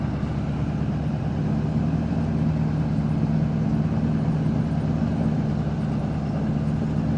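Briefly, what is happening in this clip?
Truck engine running steadily, heard from inside the cab.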